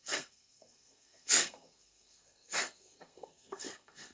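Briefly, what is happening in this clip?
Irregular sharp metallic clicks and taps of a plug wrench at the chainsaw's spark plug, as the plug is worked out and handled.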